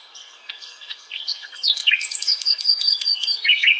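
Nestlings in a cup nest giving rapid, high-pitched begging chirps, faint at first and much louder from about two seconds in.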